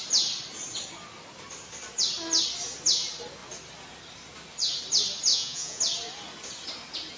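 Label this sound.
bird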